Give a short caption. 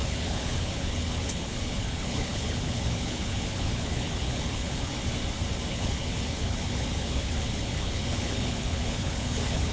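Engine of a light airplane running steadily in flight, heard inside the cockpit as a constant loud drone mixed with airflow noise.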